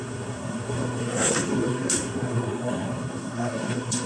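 A spoonful of broth being tasted: quiet eating sounds with two sharp clicks, about a second and a half and two seconds in.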